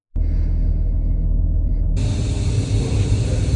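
Silence, then about half a second in a steady low hum of workshop background noise cuts in suddenly. About two seconds in, a hiss joins it.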